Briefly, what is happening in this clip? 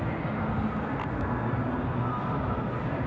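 Steady, loud din of a busy indoor exhibition hall, with the voices of many visitors blending together and no single sound standing out.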